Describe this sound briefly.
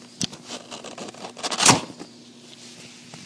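Cardboard box being handled and opened: packaging rustling and crinkling, with a few sharp knocks.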